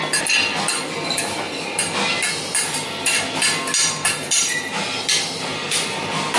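Dishes, pans and cutlery clattering in a busy kitchen: a rapid, irregular run of knocks and clinks, some of them ringing briefly.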